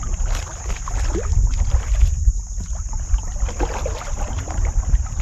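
Kayak paddling on calm river water: the paddles dip and splash and water drips, with small knocks on the hull. A low rumble swells about two seconds in, and a steady high hiss sits over everything.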